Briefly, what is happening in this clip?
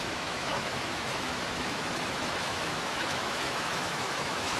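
Wind blowing steadily through native bush, the leaves of palm fronds, tree ferns and bamboo rustling in an even, unbroken hiss.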